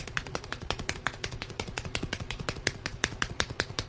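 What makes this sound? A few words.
tapping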